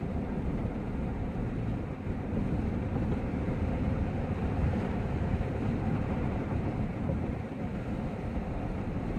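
Steady road noise inside a moving vehicle's cabin: a low, even rumble of tyres, engine and wind at freeway speed.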